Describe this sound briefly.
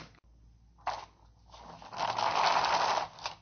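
Handling of a mechanical keyboard kit and a Gateron Milky Brown switch.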